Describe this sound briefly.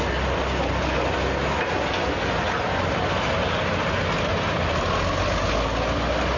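Modified John Deere pulling tractor's engine idling after finishing a pull with the sled still hitched.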